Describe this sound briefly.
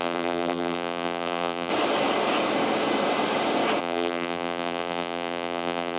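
Dual-action airbrush hissing as it sprays aged white paint, the spray breaking off briefly a few times, over the steady noise of a spray booth's exhaust fan.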